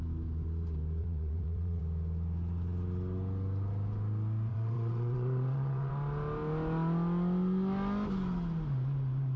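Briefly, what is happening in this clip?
Turbocharged 1.8-litre four-cylinder engine of a Mk2 Golf GTI with a 76 mm exhaust, heard while driving. The revs sink slowly.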